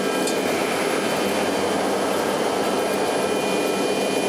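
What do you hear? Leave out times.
Techno 5x12 CNC router running: the 10 HP spindle spinning in its dust shoe as the head travels over the panels, a loud steady machine noise with several steady whining tones.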